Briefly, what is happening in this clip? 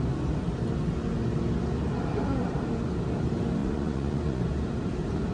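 Cabin noise of a Sydney double-deck electric train running slowly into a station: a steady low rumble.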